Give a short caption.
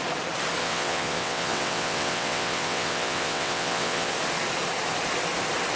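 Rocky mountain stream running and splashing over stones and small cascades.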